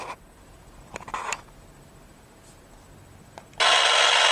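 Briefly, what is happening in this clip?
Clicks and scrapes of the camera and meter being handled.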